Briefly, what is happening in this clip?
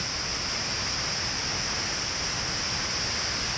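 Steady, loud rush of wind and engine-propeller noise from a Van's RV-10 light aircraft in flight, heard through a camera mounted outside under the wing, with a hissing edge and no change in pitch.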